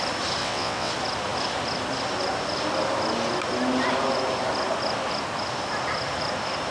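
Insects chirping steadily in a rapid, pulsing high note over the fading rolling noise of a freight train's tank cars moving away. There is a single sharp click about three seconds in.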